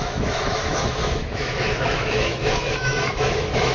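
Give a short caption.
Narrow-gauge train running along the track, its wagons' wheels rumbling and clattering steadily on the rails.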